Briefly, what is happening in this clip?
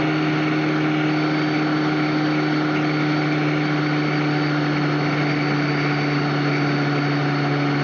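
A vehicle engine running on the move.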